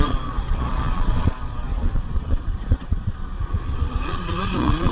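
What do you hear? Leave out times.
Yamaha motocross bike's engine revving under racing load, its pitch climbing and dropping again and again through gear changes and throttle chops.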